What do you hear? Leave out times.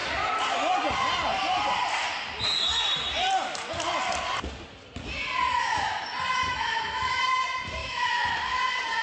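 Basketball being dribbled on a hardwood gym floor during live play, with indistinct voices calling out in the echoing gym.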